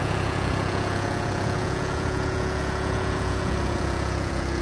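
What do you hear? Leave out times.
New Holland 3630 tractor's diesel engine running at a steady speed.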